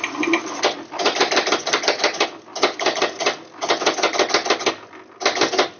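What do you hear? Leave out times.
HP 7475A pen plotter drawing a chart: rapid clicking and whirring as its motors drive the pen carriage and the paper back and forth, and the pen lifts and drops.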